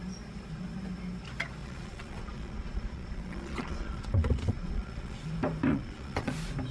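Kitchen handling sounds as seasonings are measured with a wooden spoon and poured into a glass mug: scattered clicks of bottle caps and knocks of bottles and spoon on the counter and glass, the loudest knock about four and a half seconds in, over a low steady hum.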